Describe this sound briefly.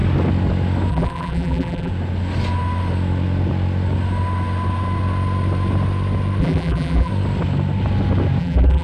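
Truck fitted with a 'srigala' (wolf) whistle exhaust, howling as it drives.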